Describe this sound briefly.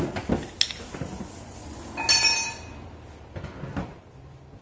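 Hammer tapping out dents in a car's steel door panel.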